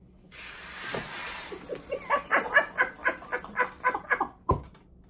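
A fizzing hiss as a plastic soda bottle is opened and its carbonated drink sprays out, followed by someone laughing hard in quick, short laughs, about four a second. A single thud comes near the end.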